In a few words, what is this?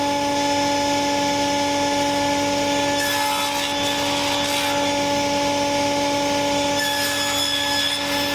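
table saw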